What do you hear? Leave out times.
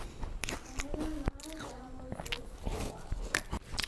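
Close-miked crunching and chewing of large sesame-topped crisp cookies, many sharp crunches in a row.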